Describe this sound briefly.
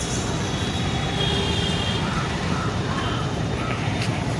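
Steady rumble of a moving vehicle and its tyres on the road.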